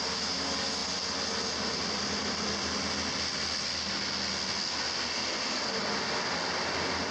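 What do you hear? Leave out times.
Twin turboprop engines of a Dornier 228 running while it taxis and turns, a steady high whine over a propeller drone whose pitch pattern shifts as the aircraft swings round.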